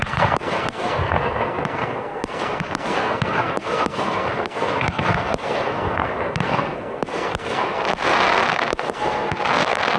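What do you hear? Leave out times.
A fireworks display of 1.3G aerial shells and cakes: a steady run of sharp bursts and reports.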